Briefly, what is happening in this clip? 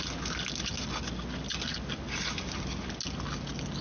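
A person chewing a mouthful of breakfast crepe close to the microphone: wet smacking and clicking mouth sounds, irregular, with a few louder smacks.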